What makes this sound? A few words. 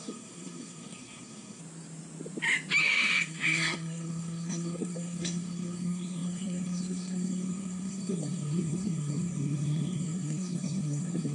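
rooster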